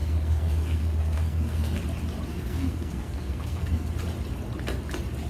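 Pool water lapping and trickling, with a steady low hum underneath and a few faint ticks about four and a half seconds in.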